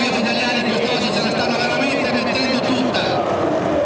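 Outboard engines of Formula 2 racing powerboats running at racing speed, a continuous loud drone.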